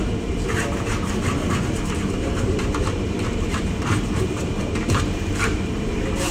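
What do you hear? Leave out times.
Metal scraper scraping and tapping in a metal baking tray, rasping through baked cake crumbs in short, irregular strokes, over a steady background hum.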